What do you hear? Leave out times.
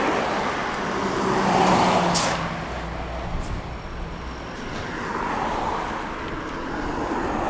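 Road traffic.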